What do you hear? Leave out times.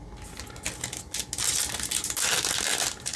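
Plastic-foil wrapper of a Donruss basketball card pack crinkling and tearing as it is opened by hand.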